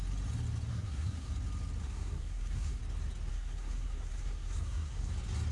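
Older Class C motorhome's gasoline engine running at a steady low rumble near idle while the motorhome creeps backward.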